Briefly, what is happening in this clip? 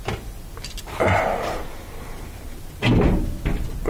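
Irregular metallic clinks and knocks with bursts of handling and rustling noise, as tools and the sheet-metal parts of an air handler's blower assembly are handled.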